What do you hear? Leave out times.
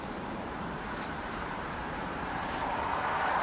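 A steady rush of roadside noise.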